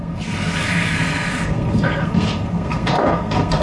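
Kitchen tap running for about a second as half a cup of water is measured, followed by two short knocks.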